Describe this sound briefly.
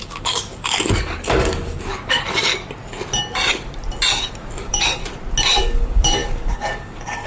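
Metal spoon and fork clinking and scraping against a bowl of rice.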